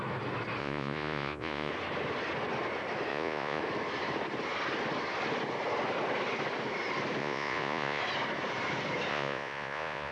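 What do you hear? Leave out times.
Amtrak passenger train, led by GE P40 diesel locomotives, passing at speed. The sound builds as the train approaches.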